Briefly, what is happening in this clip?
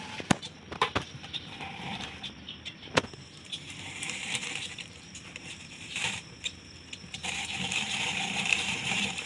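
Plastic hand-cranked rotary drum grater shredding vegetables, a grinding rasp with scattered clicks and knocks as the crank turns and the drum is handled.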